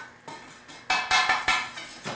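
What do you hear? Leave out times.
A hand tool scraping and clinking against a freshly cast aluminum plaque, clearing moulding sand off it: a run of quick scrapes and clicks.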